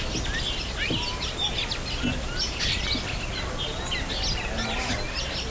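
A flock of small wild birds chirping and calling at once: a dense, overlapping chatter of short high chirps and quick sweeps.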